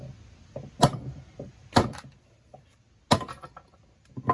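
Hammer blows knocking brittle slag off a lump of cast iron on a small anvil: three sharp strikes about a second apart, with lighter knocks between them.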